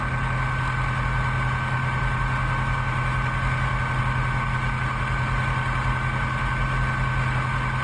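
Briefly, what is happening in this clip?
Open-cockpit biplane's piston engine idling steadily with the aircraft standing still, heard close up from on board: a constant low drone with a thin steady whine above it.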